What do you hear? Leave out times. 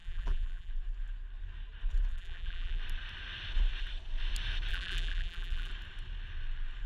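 Wind buffeting a helmet-mounted camera on a downhill mountain bike at speed, with the bike rattling over a dirt trail. Three sharp knocks come from hitting bumps.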